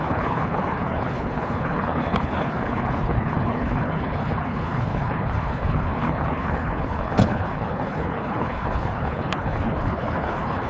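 Distant, steady rotor and engine noise of a formation of three large military helicopters flying over an airfield, a low hum over airport background rumble. A few brief sharp clicks, the sharpest about seven and a half seconds in.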